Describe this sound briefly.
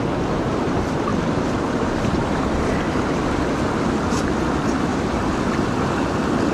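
River water rushing steadily, with a few faint clicks on top.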